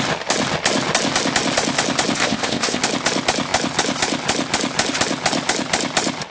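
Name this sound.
rifle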